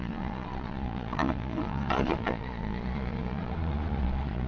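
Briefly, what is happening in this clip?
Electric motor and geared drivetrain of a Redcat Gen 8 RC rock crawler running with a steady low hum.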